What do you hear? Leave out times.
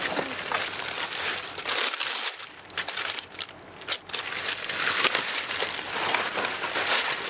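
Cellophane wrap, plastic and cardboard trash crinkling and rustling as it is rummaged through, with many small crackles.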